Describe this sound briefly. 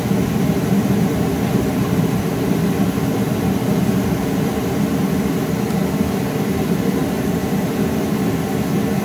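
A few quiet clicks.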